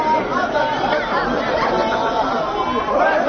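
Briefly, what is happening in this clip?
Large crowd of Japanese festival mikoshi bearers shouting together.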